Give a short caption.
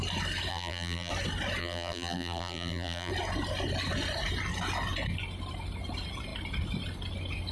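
Harbour water lapping and splashing at the water's edge, over a steady low hum.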